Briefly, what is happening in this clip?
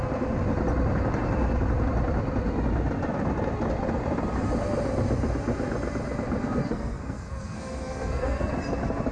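CAT 953K track loader working: its diesel engine runs under load with a whine that wavers in pitch, over the clatter of its crawler tracks.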